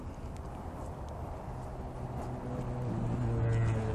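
Outdoor traffic rumble, joined about halfway through by a nearby vehicle's engine hum that grows steadily louder, peaking near the end.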